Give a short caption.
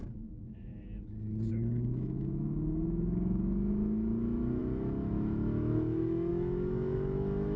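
Aston Martin V8 Vantage's V8 engine heard from inside the cabin on track, accelerating hard: its note rises and drops back several times as it changes up through the gears.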